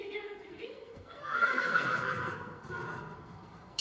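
A horse whinnying: one long call starting about one and a half seconds in and lasting nearly two seconds, the loudest sound here. Underneath it are the soft hoofbeats of a horse trotting on arena sand.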